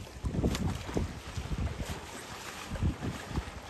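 Gusty wind buffeting the microphone in uneven low rumbles, over water lapping in the shallows.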